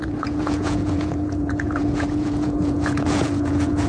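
Footsteps crunching on loose shoreline stones, with scattered clicks and knocks, over a steady low hum.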